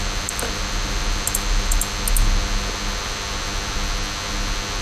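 Computer mouse clicking several times, some clicks in quick pairs, over a faint low hum.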